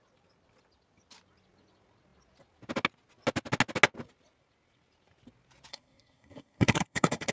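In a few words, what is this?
hammer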